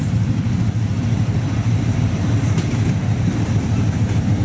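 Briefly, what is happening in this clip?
Diesel locomotive hauling an express train, approaching at speed: a steady deep rumble that grows slightly louder as it nears.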